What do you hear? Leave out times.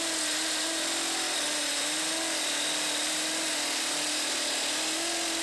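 Makita XPH07 brushless hammer drill on speed 2 in hammer mode, driving a masonry bit into a concrete block: a steady motor whine over the rattle of the hammer action.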